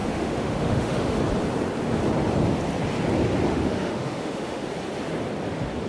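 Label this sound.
ocean waves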